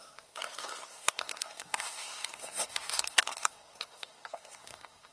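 Dry scrub rustling and crackling, with a dense run of quick snaps and scrapes from about a second and a half to three and a half seconds in. This is the sound of someone moving through dry brush close to the microphone.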